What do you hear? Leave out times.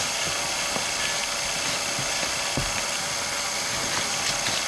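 Steady background hiss with a few faint, scattered snaps and clicks from a person walking through dry brush and grass.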